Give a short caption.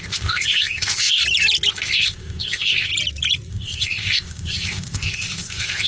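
Budgerigars inside a wooden nest box squawking and chirping, many short high calls one after another.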